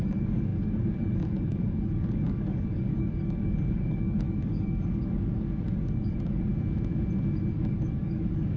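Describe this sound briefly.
Steady cabin noise inside a Boeing 777-300 in flight: a deep, even rumble of the engines and rushing air, with a thin steady high whine above it.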